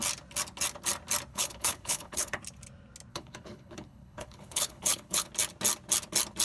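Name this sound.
socket ratchet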